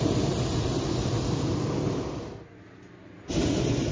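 Hot air balloon's propane burner firing in two loud blasts. The first starts abruptly and lasts about two and a half seconds; the second starts abruptly about a second later and lasts about a second.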